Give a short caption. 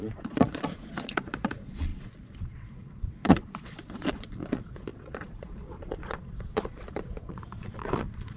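Fishing tackle being handled on a boat: scattered clicks, rattles and knocks of tackle boxes and gear.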